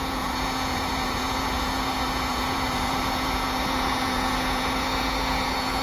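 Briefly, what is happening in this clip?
Electric hot-air blower running steadily on high, a constant rush of air with a steady hum beneath it, blowing heat on a frozen water line to thaw it.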